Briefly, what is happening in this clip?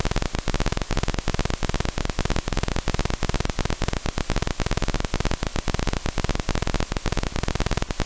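Steady electrical hum and hiss from a nest camera's audio feed, broken by many brief dropouts.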